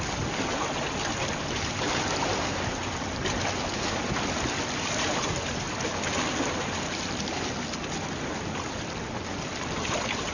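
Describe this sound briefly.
Wind buffeting the microphone over choppy bay water, with small waves lapping and splashing; a steady rush of noise with brief gusts and splashes.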